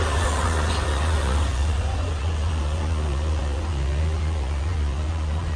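A steady, deep engine hum with an even wash of noise above it.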